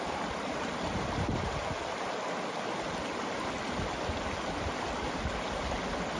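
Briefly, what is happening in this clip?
Shallow river flowing over cobbles and small riffles.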